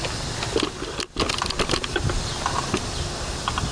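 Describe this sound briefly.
Freight train gondola cars rolling past, their steel wheels clicking and clattering irregularly over the rails above a low rumble.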